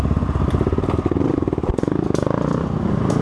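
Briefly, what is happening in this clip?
Honda CRF250F's single-cylinder four-stroke engine ridden off-road, its revs rising and falling continually as the throttle is worked over rough ground.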